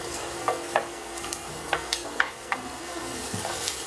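Sliced onions frying in hot oil in a pan, sizzling steadily, with irregular clicks and scrapes of a wooden spatula stirring them.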